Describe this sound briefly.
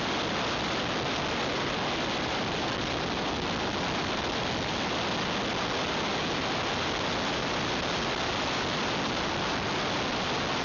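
Loud, steady wind rush on the microphone of a motorcycle riding at road speed, with the Yamaha SR 500's single-cylinder engine running underneath.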